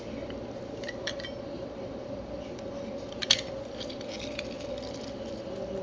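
Hand-held lever citrus press squeezing a lime over a bowl, with a few small clicks and one sharper clack about halfway through. A steady low hum runs underneath.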